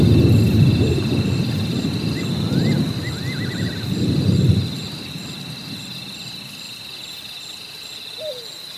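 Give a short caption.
Night insects such as crickets chirring steadily in a high, pulsing chorus.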